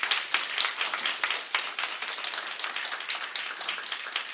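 Audience applause: many people clapping hands together.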